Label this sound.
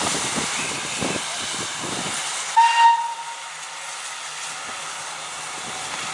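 steam locomotive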